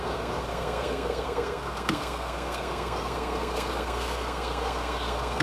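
Honeybees buzzing in a steady, wavering drone around an opened hive, over a steady low hum. Two sharp taps, about one and a half seconds in and again near the end, as bee-covered comb is knocked to shake the bees off.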